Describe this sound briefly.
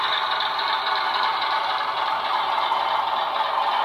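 Model railway diesel railcar's DCC sound decoder playing a Legomanbiffo diesel engine sound through its small onboard speaker: a steady, thin engine note with little bass as the model runs along the track.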